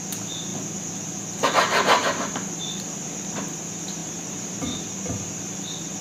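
A knife cutting raw liver on a board: faint handling sounds with a short scraping burst about one and a half seconds in, over a steady faint high-pitched whine.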